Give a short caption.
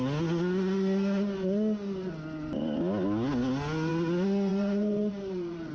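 1999 Honda CR125's two-stroke single-cylinder engine, heard close from a camera on the bike, revving hard with its pitch climbing and dropping over and over as the bike is ridden around a dirt track.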